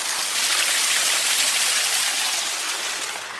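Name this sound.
waterfall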